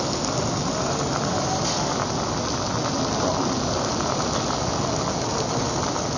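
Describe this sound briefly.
Food sizzling on hot cast-iron plates.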